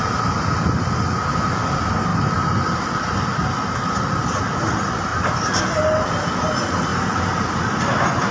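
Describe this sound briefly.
Diesel engines of a CAT wheeled excavator and a Hyundai crawler excavator running steadily under digging work, with a continuous whine over the low engine rumble.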